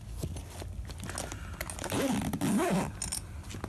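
Handling rustle of the Luggage Works rolling tote's fabric pockets, then, about one and a half seconds in, a pocket zipper pulled for about a second, its rasp rising and falling in pitch as the pull speeds up and slows.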